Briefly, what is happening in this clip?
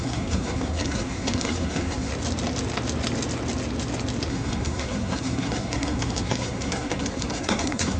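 Thick hot process soap paste being stirred and scraped by hand in a plastic bowl.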